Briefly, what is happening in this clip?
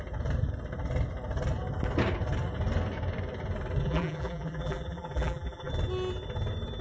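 Diesel engines of a Mahindra tractor and a JCB 3DX backhoe loader running steadily at a dig site.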